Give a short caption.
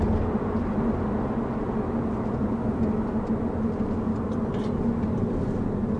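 Scion tC cabin noise while driving.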